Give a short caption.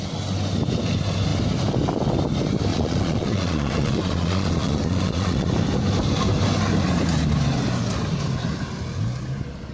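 Kubota tracked rice combine harvester working through the field, its engine and threshing machinery running steadily.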